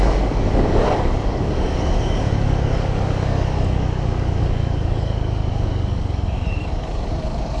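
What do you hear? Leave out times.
Wind rushing over the microphone with the road and engine noise of a moving motor scooter, and a few brief rises and falls in engine pitch.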